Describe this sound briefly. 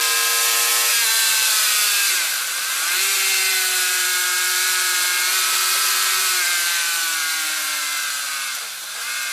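Suzuki GSX-R 750 K8's inline-four engine pulling hard on track, the pitch climbing through the revs and dropping back at three quick upshifts. The pitch falls as the throttle comes off.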